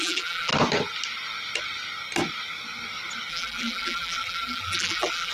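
A few small clicks and taps as an opened keypad mobile phone's plastic frame is handled and worked on: a quick cluster about half a second in, a single click a little later, and two more near the end, over a faint steady hiss.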